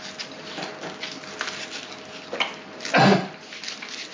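Eating sounds: close-up chewing with many small clicks and soft rustles, and one louder, short sound about three seconds in.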